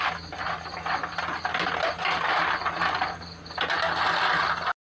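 Blood cockles boiling in a wok over a wood fire: a steady crackling and clicking, with a few sharper clicks about two seconds in and again near four seconds, cutting off abruptly just before the end.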